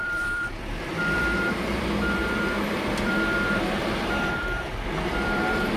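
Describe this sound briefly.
Caterpillar 420F IT backhoe loader's diesel engine running under load as the machine drives around.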